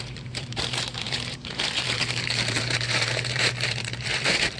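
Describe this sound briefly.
Plastic mailer bag crinkling and rustling as it is handled and opened, a dense stream of crackly rustles.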